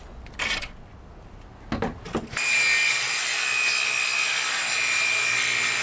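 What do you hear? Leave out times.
Handheld circular saw cutting a 12 mm plywood sheet.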